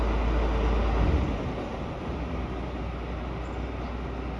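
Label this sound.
truck engine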